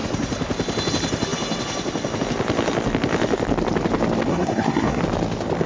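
Helicopter in flight: a fast, even rotor chop with a steady high whine above it.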